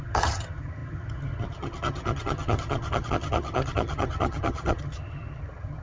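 A piece of jewellery rubbed quickly back and forth on a touchstone to test its metal: a rapid, even scratching of about eight strokes a second that lasts some three seconds, after a single knock near the start.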